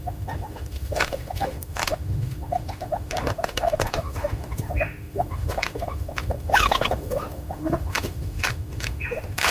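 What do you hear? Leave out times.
Francolins pecking seed from a plastic container on a wooden stump: irregular sharp taps and clicks of beaks on plastic and wood.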